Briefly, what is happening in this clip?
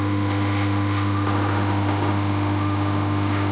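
Steady electrical hum inside the saloon of a standing Class 321 electric multiple unit, its onboard equipment running while the traction motors are idle, with a couple of faint ticks.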